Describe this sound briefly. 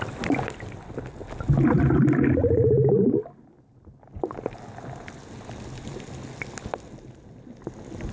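Muffled underwater noise picked up by a camera held under the water: low rumbling and gurgling with many sharp clicks and knocks, coming in irregular stretches with short quiet gaps.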